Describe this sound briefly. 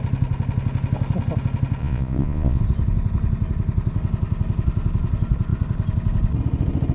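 Motor of a wooden river boat running steadily underway, with a few abrupt shifts in tone.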